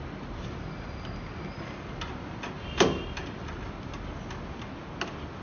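Small screwdriver working the screw of a terminal block on a circuit board, tightening a wire in: a few light ticks and one sharper click about two and a half seconds in.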